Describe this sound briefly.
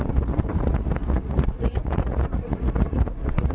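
Heavy wind buffeting the microphone.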